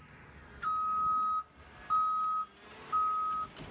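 Backup alarm on construction machinery beeping: a steady high single-tone beep three times, about once a second, with the first beep longer than the others. Low engine rumble runs underneath.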